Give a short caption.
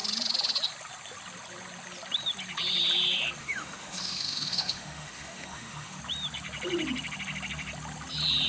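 Shallow stream running over rocks, with birds chirping above it.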